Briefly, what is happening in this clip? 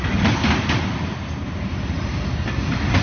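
Union Pacific double-stack container train passing.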